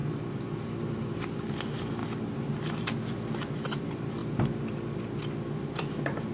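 Pokémon trading cards being handled and flipped through by hand, making a scatter of light clicks and flicks of card stock, the sharpest a little past halfway. A steady low electrical hum runs underneath.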